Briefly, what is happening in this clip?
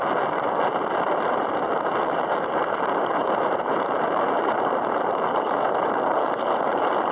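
Steady rushing of wind and choppy open water around a kayak, an even wash with no strokes or pauses.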